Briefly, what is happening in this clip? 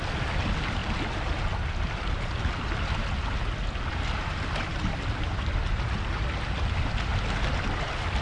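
Steady rush of a wide, fast-flowing silty river running past a rocky bank, with wind rumbling on the microphone.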